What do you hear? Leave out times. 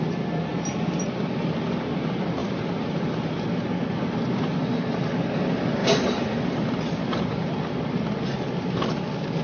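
Car driving slowly on an unpaved road, heard from inside the cabin: a steady low rumble of engine and tyres.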